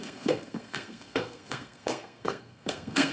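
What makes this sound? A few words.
footsteps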